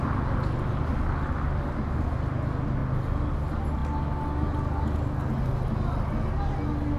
C. Francisco I. Madero, Centro, León, Gto., Mexico - En las mesas de la parte de afuera de la nevería Santa Clara.
At the tables outside the Santa Clara ice cream parlor.
I made this recording on march 29th, 2022, at 6:14 p.m.
I used a Tascam DR-05X with its built-in microphones and a Tascam WS-11 windshield.
Original Recording:
Type: Stereo
Esta grabación la hice el 29 de marzo de 2022 a las 18:14 horas.
Guanajuato, México